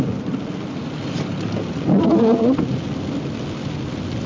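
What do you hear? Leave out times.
Heavy rain on a moving car, heard from inside the cabin, over steady tyre and road noise on a wet road.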